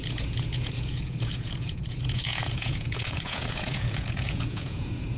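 Foil wrapper of a baseball card pack crinkling and tearing as it is ripped open and the cards are slid out, in a run of crackles that are loudest about halfway through.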